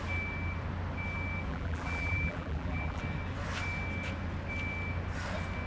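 A vehicle's reversing alarm beeping steadily, one high single-tone beep about every second, over a low engine rumble.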